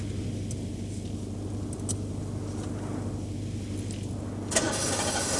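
Car engine running with a steady low hum and a few faint clicks. About three-quarters of the way in, a louder engine sound starts up sharply and keeps growing.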